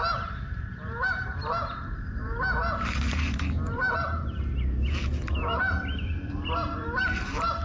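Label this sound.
goose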